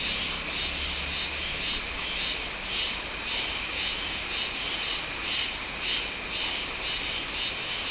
八仙橋, Emei Township, Hsinchu County - On the bank of the river
On the bank of the river, Cicadas sound, Sound of water, Traffic sound, Binaural recordings, Sony PCM D100+ Soundman OKM II